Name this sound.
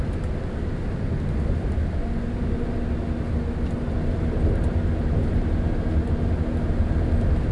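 bus engine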